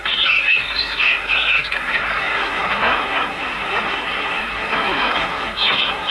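Machinery running with a steady clattering noise and high metallic squeaks, the squeaks bunched near the start and again near the end.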